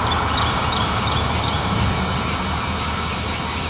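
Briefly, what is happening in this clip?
A passing vehicle on the road fading steadily into the distance.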